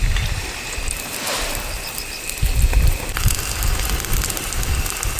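Food starting to sizzle and crackle on a hot camping griddle from a little past halfway, over a low, uneven wind rumble on the microphone.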